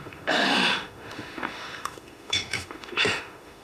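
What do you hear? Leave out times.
A fork clinking and scraping on a stainless steel plate as chow mein noodles are eaten, with short sharp clicks scattered throughout.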